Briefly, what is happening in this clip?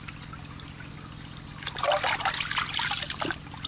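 Water splashing and trickling in a shallow stream as raw chicken pieces are rinsed by hand.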